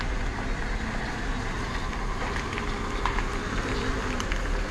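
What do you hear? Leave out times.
Mercedes-Benz SL500's V8 engine running as the car creeps slowly forward, a steady low engine sound with a few small clicks over it.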